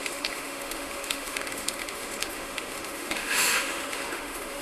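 Stuffed bitter gourds frying in hot mustard oil in a kadai: a steady sizzle with small crackles. Near the end the sound swells briefly as a steel lid is brought over the pan.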